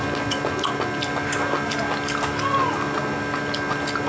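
Close-miked chewing: irregular mouth clicks and smacks with a few sharper ticks, over a steady electrical hum.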